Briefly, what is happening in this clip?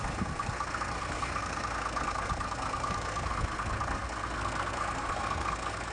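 A tractor engine running steadily at idle, as it powers a three-point-mounted backhoe attachment.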